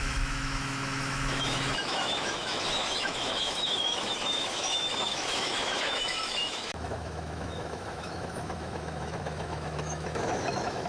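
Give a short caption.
Large diesel crawler bulldozers running in three successive recordings.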